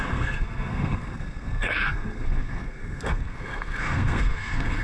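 Low rumbling wind and water noise around a small boat. A short hissy burst comes about one and a half seconds in, a sharp click about a second later, and a brighter, wavering noise starts near the end.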